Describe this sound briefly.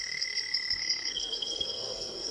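Multirotor drone's electric motors giving a steady high-pitched whine of several thin tones with a fast flutter.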